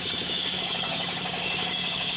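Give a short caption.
Engine-driven circular saw ripping trembesi wood: the engine runs steadily with a fast even beat, and the blade cutting through the plank adds a loud hiss.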